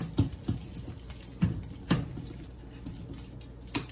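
Sausage meat being forced through a piston sausage stuffer's tube into a casing: a few short, irregular wet squelches and pops as the filling pushes into the casing.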